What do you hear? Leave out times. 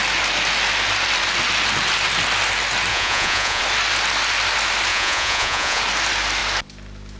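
OO gauge model trains running on the layout track, a loud, steady rushing rattle of wheels and motors.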